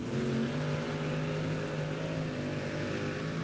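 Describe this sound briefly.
A competition pulling tractor's engine running flat out under load while it pulls the sled, loud and steady.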